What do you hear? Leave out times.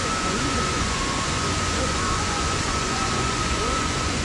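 Steady rushing roar of a large waterfall, the partly frozen Fukuroda Falls, with water still pouring down through the ice into the pool below.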